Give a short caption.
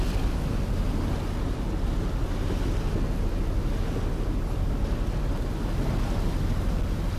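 Moving tour boat: dense, steady rumble of the boat's engine, water rushing past the hull and wind buffeting the microphone.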